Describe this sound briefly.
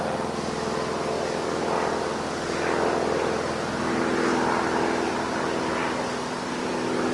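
A steady engine drone of even pitch that swells and eases slightly in loudness.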